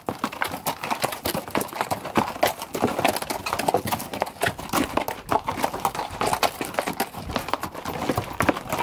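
Hooves of a string of pack mules clopping on a rocky trail as they walk close past, a dense, irregular run of steps.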